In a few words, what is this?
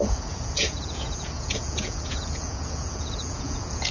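spatula stirring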